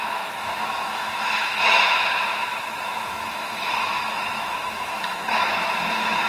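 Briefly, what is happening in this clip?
Ice rink ambience during play.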